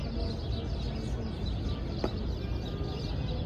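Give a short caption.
Small birds chirping over a steady low city hum.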